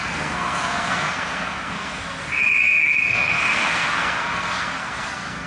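Referee's whistle blown in one long, steady blast about two and a half seconds in, over the even hiss of the ice rink; it signals a stoppage in play.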